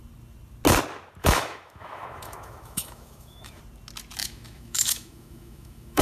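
Pistol shots: two about half a second apart about a second in, then a third near the end, each ringing out briefly. A few faint clicks fall in between.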